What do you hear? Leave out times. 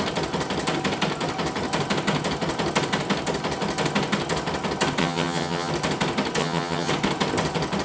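CNY E900 portable computerized embroidery machine stitching a design: a fast, even clatter of needle strokes.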